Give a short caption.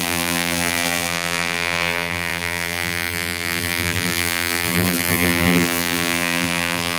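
Cars driving on a rain-soaked road: tyre hiss on the wet asphalt swells and fades several times as vehicles pass.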